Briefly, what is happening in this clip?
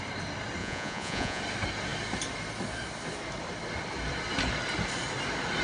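Port Jervis Line commuter train's stainless-steel coaches rolling past and away, wheels clattering over the rail joints with some squealing. The sound fades as the train recedes, leaving a quieter steady hum.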